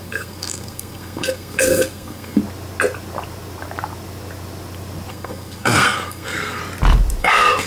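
A man drinking water in long gulps from a large glass jug, with faint swallowing sounds. A loud breath out after drinking, a low thump about six and a half seconds in, and another breath near the end.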